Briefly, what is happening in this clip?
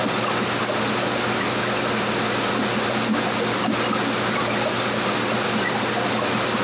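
Steady rushing noise of a commercial kitchen's exhaust hood and gas burners, with a few soft knocks from octopus being handled on a cutting board.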